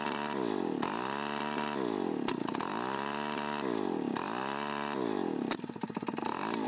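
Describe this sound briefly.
Tomos A35 moped's small two-stroke single-cylinder engine running.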